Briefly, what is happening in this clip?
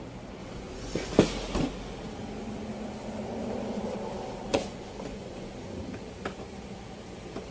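Plastic frame clips of an LED TV's panel snapping loose one at a time as the edge is pried apart.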